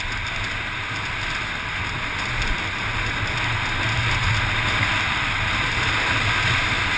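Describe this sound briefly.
Motorcycle engine running at a steady low speed on a loose gravel track.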